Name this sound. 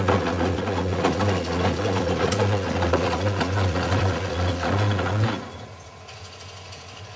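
washing machine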